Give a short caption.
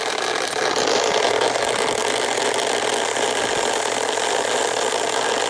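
Used blasting media poured through a home-made screening box into stacked plastic buckets to sift it for reuse.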